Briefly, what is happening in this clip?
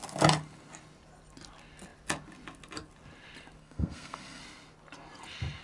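Fork clinking and knocking against a dinner plate several times.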